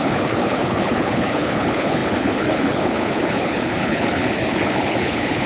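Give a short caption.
Stream water rushing in white rapids over rock slabs and boulders, a steady dense rush.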